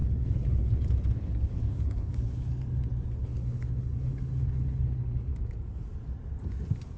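Steady low rumble of a car's engine and tyres, heard from inside the cabin as it drives along. It quietens a little near the end.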